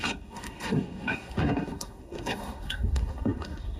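Two stone tiles set down and slid on a galvanized metal hive roof: a few separate knocks and scrapes, the loudest at the very start and about one and a half seconds in, with rubbing and handling between them.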